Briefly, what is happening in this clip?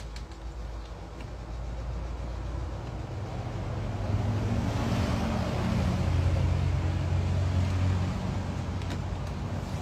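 A motor vehicle passing by.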